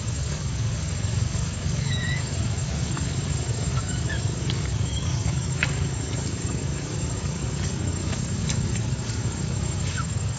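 Outdoor ambience: a steady low rumble, like wind on the microphone, under a constant thin high-pitched tone. A few short, faint chirps and light clicks sound over it, and the sound cuts out for a moment near the end.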